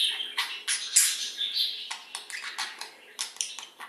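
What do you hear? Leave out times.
Budgerigars chattering and warbling: a fast run of short chirps, clicks and squeaks.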